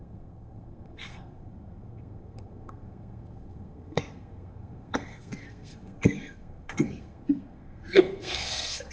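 A person's non-speech vocal noises: scattered short gasps, coughs and throat sounds, then a loud breathy burst about eight seconds in and strained vocal sounds with sliding pitch near the end.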